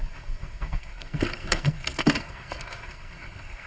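A quick run of sharp clicks and rattles, like loose metal jangling, about one and a half seconds in, over a steady low rumble.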